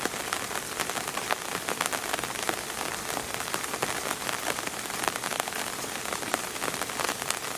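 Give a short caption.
Steady rain falling: an even hiss made of many small drop impacts, without pause.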